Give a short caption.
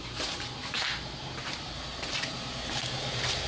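An aluminium storm door's latch and frame clunking and knocking as the door is opened.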